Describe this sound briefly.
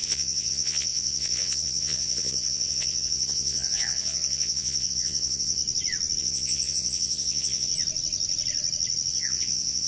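Insects chirring in a steady, high drone.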